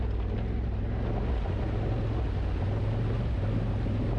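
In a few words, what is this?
motorcycle engine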